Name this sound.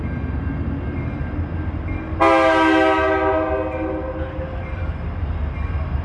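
freight train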